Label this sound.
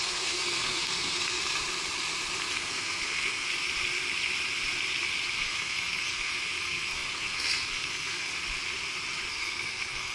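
fountain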